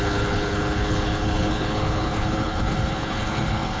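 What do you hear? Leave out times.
Suzuki Satria 120's single-cylinder two-stroke engine pulling under load, its note climbing slowly and steadily.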